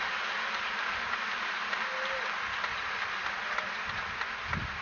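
A swarm of small multirotor drones flying overhead, their many propellers blending into a steady, even buzz.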